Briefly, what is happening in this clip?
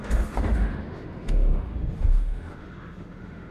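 Land Rover Discovery diesel engine running at low speed, heard from inside the cab.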